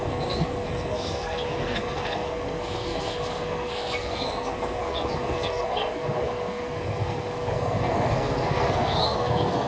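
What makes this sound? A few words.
elephants splashing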